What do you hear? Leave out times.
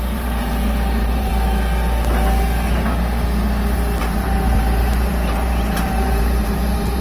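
Hitachi EX120 long-arm excavator's diesel engine running steadily under load, with a steady high whine.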